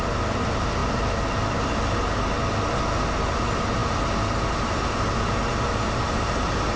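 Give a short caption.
Twenty-cylinder MTU 20V4000 V diesel prime mover of a CRRC SDA1 locomotive running steadily, heard from inside the engine room: a deep, even rumble with a faint steady whine above it.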